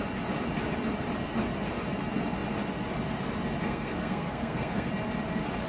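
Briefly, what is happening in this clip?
Mobile apple press's mill and drive machinery running steadily, with an engine hum underneath, while ground apple pulp is fed onto the press racks.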